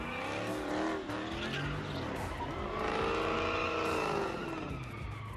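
A car doing donuts: its engine revs high and falls back twice, over tyres squealing and skidding on the pavement.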